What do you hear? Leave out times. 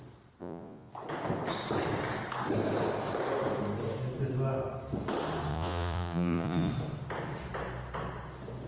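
Table tennis rallies: the ball clicking back and forth off the bats and the table in quick succession, in two or three runs separated by short lulls.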